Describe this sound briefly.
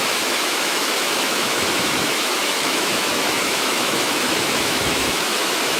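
Small waterfall cascading over rocks: a steady rush of falling water, mostly hiss with little low rumble.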